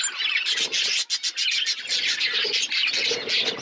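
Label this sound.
budgerigar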